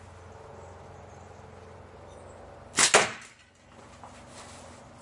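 A Bonegrip PFS pickle-fork slingshot shot: a sharp double snap as the flat bands are released and slap forward, about three seconds in.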